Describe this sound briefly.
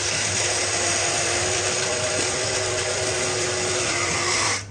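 Small battery-powered motor and gear train of a vintage 1965 Rosko McGregor smoking toy, whirring steadily as it works the arm that lifts the cigar.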